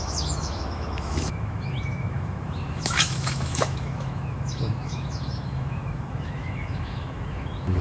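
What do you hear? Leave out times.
Small birds chirping and singing in many short calls over a steady low hum, with a few sharp clicks.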